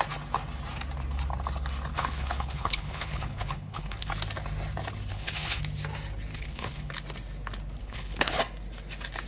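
Hands folding a wrapper around a parcel of glutinous rice and beef floss: irregular crinkling and rustling, over a low steady hum.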